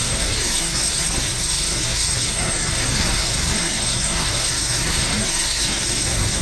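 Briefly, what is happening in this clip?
AgustaWestland AW139 helicopter running at close range: a steady high turbine whine over loud rotor noise.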